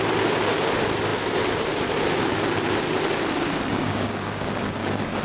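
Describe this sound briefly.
Personal watercraft running fast over flooded river water: a steady engine drone under the rush of water spray and wind on the microphone.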